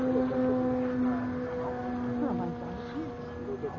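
Motor of a model airplane flying overhead, a steady humming drone that holds its pitch, with faint voices in the background.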